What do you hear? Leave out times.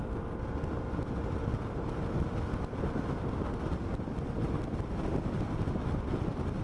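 Wind rush on a helmet-mounted camera microphone, with motorcycle engine and road noise, while riding at speed.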